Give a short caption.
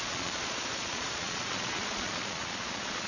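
Tormach PCNC 770 CNC mill cutting a clamp recess in an aluminium pallet with an end mill.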